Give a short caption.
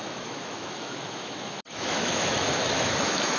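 Mountain stream rushing over stones in shallow rapids: a steady wash of water noise.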